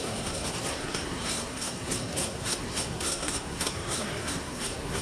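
Scotch-Brite scouring pad rubbing the metal rod of a furnace flame sensor: faint scratching strokes, about three a second, stronger from about one and a half seconds in. The rod is being scrubbed clean of dirt.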